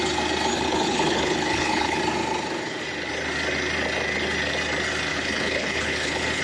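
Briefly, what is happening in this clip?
Truck-mounted borewell drilling rig running while it drills, its engine and drilling gear making a continuous, loud, dense mechanical noise with a hammering character.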